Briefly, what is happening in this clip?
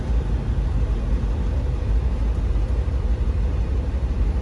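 Vehicle driving slowly on a snow-covered road, heard from inside the cab.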